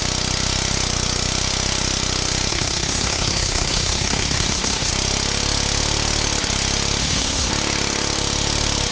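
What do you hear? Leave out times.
Go-kart's small engine held at high revs during a burnout, with the rear tire spinning on the pavement. It runs loud and steady, at an even pitch.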